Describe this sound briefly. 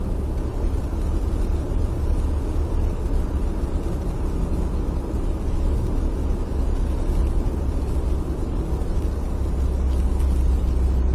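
Steady low road rumble of a car driving at highway speed, heard from inside the cabin: tyre and engine noise with no sudden events.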